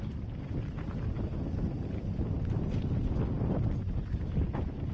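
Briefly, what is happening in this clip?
Mountain bike ridden fast down a rocky trail, heard from a helmet camera: steady wind rush on the microphone over the tyres rolling across rock and loose stones, with scattered sharp knocks and rattles from the bike taking the hits.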